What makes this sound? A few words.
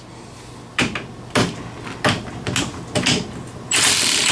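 impact wrench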